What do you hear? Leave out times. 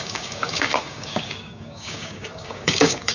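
Cardboard packaging being handled, folded and pulled open: rustling and tearing with several sharp cracks and snaps.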